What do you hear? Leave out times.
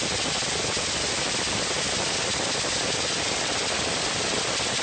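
Abrasive blast nozzle running continuously: a loud, steady hiss of compressed air and blasting grit.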